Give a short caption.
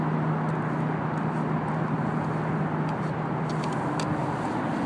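Steady city background noise of distant traffic.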